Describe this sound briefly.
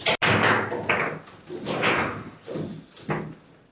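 Table football being played: an irregular series of sharp knocks and thuds as the ball is struck by the rod-mounted figures and bounces off the table's walls, with the rods banging as they are snapped.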